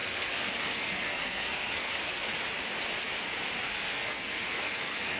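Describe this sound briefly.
Steady rain falling on a wet concrete yard and its puddles, an even hiss that holds at the same strength throughout.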